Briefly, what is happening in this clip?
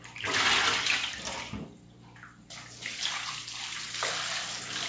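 Kitchen tap running into a plastic bowl of raw chicken pieces, with splashing as they are rinsed by hand.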